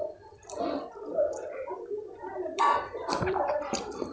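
Fingers squishing and mixing soft khichdi into liquid kadhi, an irregular wet squelching, with one sharper wet smack about three seconds in.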